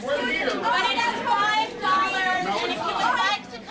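Only speech: several people talking over one another in a heated argument.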